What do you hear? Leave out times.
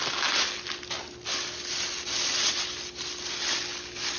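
Plastic bubble wrap crinkling and rustling in irregular bursts as it is handled and unwrapped from an item.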